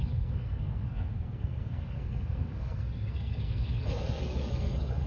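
Outdoor ambience: a steady low rumble, with faint bird chirping from about three seconds in.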